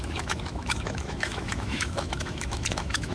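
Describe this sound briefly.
Golden snub-nosed monkey chewing and biting a piece of food, with many irregular short clicks over a low steady rumble.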